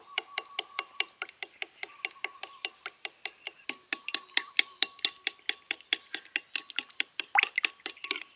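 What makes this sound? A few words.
spoon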